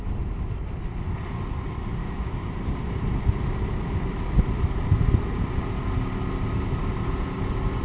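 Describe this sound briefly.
Motorcycle engine running on the move, with a steady low rumble of wind and road noise; the engine note rises and falls a little with the throttle.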